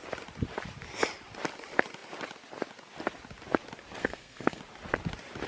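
Footsteps on bare rock slab, a steady walking pace of about two crisp steps a second.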